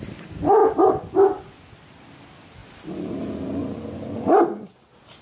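A dog barking: three quick barks about half a second in, then a longer, lower sound and one more loud bark about four and a half seconds in.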